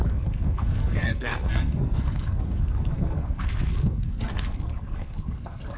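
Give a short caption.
Kayak paddle strokes, with water splashing and dripping off the blades as the boat moves along.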